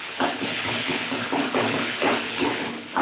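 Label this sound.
stirring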